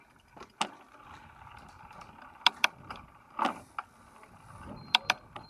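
Mountain bike rolling over a rough, cracked concrete lane, with a steady rumble of tyres and wind and a run of sharp knocks and rattles as the bike jolts over bumps.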